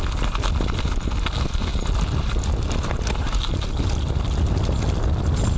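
A riding bicycle's wind noise rumbling on the microphone, with many small irregular clicks and rattles from the bike as it rolls along.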